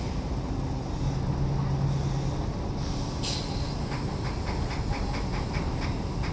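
Heavy diesel engines running at a steady drone as a truck-mounted crane hoists a shipping container. About three and a half seconds in comes a short sharp hiss of released air, then a run of quick, even clicks, about three or four a second.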